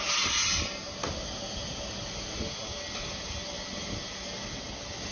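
A short, loud hiss of compressed air lasting about half a second, followed by a single sharp click, over the steady hum of a CNC bearing-ring grinding machine.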